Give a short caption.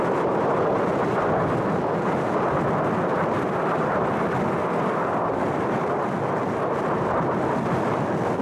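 Loud, steady rush of wind noise buffeting the microphone.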